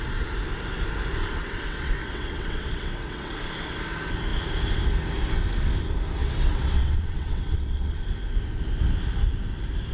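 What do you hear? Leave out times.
Kubota M6040SU tractor's diesel engine running steadily under load as it drives through deep mud.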